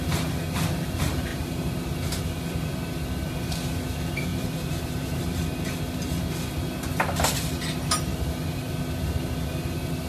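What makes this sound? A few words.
industrial machinery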